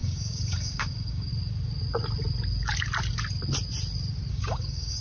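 Pond-side ambience: a steady high insect drone over a low rumble, with a few short drips and small water splashes scattered through.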